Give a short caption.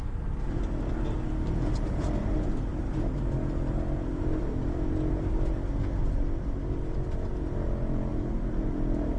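Engine and road noise of a Citroën Jumper camper van driving slowly, heard from inside the cab: a steady low rumble.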